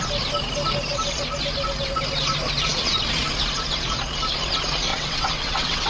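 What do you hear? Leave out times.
A steady high hiss with faint, evenly repeated bird-like calls.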